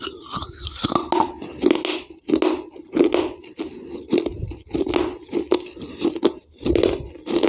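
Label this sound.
clay chewing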